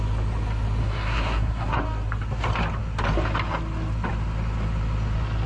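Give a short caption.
JCB backhoe loader's diesel engine running steadily while the bucket digs into rocky soil.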